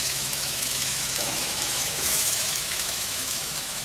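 Meat frying in a hot pan: a steady sizzle that swells briefly a little past halfway through.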